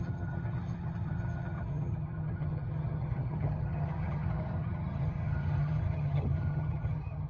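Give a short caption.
Caterpillar D10T bulldozer's C27 V12 diesel engine running steadily under load.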